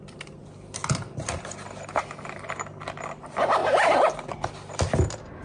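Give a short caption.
A small black case and a pen-like object being handled on a table: scattered clicks and taps.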